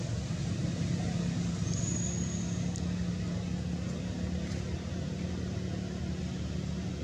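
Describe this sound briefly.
A motor vehicle's engine running with a steady low hum that slowly fades.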